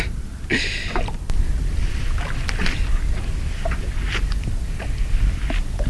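Steady low wind rumble on the microphone with water moving against the hull of a small drifting boat, and a short hiss about a second in.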